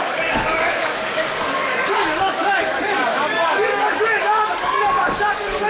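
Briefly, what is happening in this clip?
Arena crowd: many voices talking and shouting at once in a steady din.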